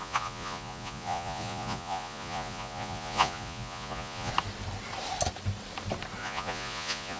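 Scattered light clicks and crunches, the sharpest about a third of the way in, over a faint steady hum that fades out past the middle.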